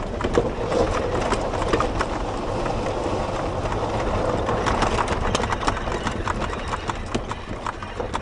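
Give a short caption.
Side-by-side utility vehicle driving over rough ground, with continuous rattling and clattering from its frame and load.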